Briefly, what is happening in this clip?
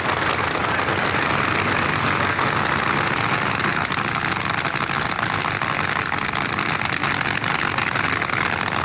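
Supercharged V8 of a 1957 Chevy-bodied nitro funny car running steadily at low speed: a dense, rough engine sound with no revving and no rise or fall in level.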